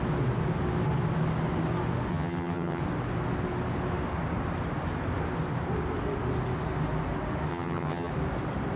Pl. Sainte-Begge, Andenne, Belgique - Behind the church ambience
Workers leaving the church, echo from dogs barking, a woman passing by, a few cars.
Tech Note : Sony PCM-D100 internal microphones, wide position.